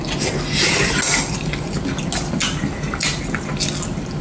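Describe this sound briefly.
Close-up eating sounds: chewing instant ramyeon noodles and rice.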